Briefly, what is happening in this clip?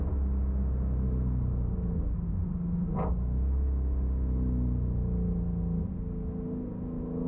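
2016 Shelby GT350's 5.2-litre flat-plane-crank V8, heard from inside the cabin at a gentle cruise.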